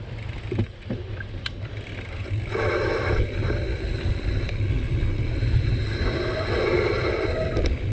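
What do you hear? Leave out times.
Wind rushing over the camera microphone as a steady low rumble while a mountain bike rolls down a packed-dirt trail, with tyre noise and scattered sharp clicks and rattles from the bike.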